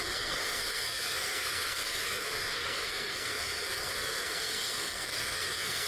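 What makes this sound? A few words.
torch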